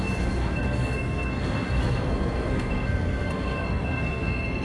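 Canadian National freight train rolling past close by: a loud, steady rumble of autorack cars with occasional clicks from the wheels, and a thin, steady high-pitched squealing from the wheels over it.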